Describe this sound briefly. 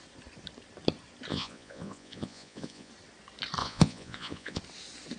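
A pug gnawing on a toy chew bone.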